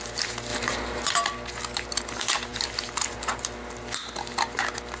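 Steel clutch shoes and coil spring of a Husqvarna chainsaw centrifugal clutch clinking and scraping against pliers as the spring is worked out by hand: a run of irregular small metallic clicks.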